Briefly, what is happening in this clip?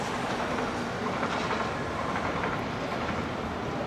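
A train running along the rails.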